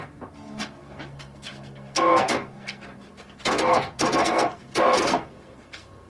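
Loud metallic clanks of a car body shell being handled onto a wheeled dolly: one sharp knock at the start, then four ringing clanks in the second half.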